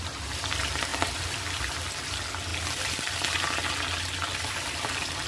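Sliced raw potatoes sizzling and crackling steadily in hot oil in a kadhai, the water on the fresh slices spitting as it meets the oil.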